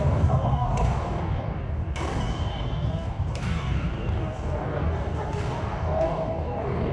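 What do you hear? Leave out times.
Badminton rally: sharp racket strikes on the shuttlecock at irregular intervals, with brief high squeaks of shoes on the court floor, echoing in a large sports hall. Voices can be heard in the background.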